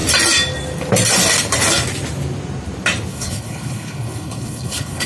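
Broken concrete and metal debris clinking and scraping as it is shifted: a cluster of sharp knocks and scrapes in the first two seconds, then a few separate clinks.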